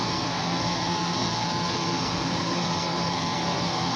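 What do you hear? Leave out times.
Steady electrical hum over a background hiss, unchanging throughout, with no distinct knocks, scrapes or other events.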